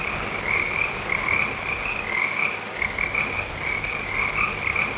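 A steady chorus of frogs croaking.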